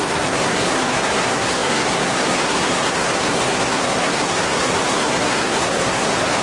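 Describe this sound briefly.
Whitewater of a mountain creek at peak flow, rushing and cascading over granite boulders.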